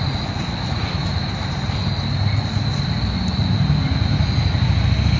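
Steady, high-pitched insect chorus over a low background rumble.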